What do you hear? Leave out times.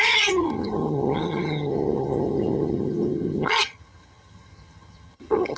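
Domestic cat vocalising.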